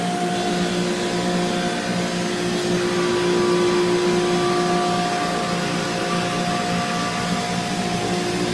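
A steady mechanical hum with several constant tones, like a running electric motor or fan, holding an even level throughout.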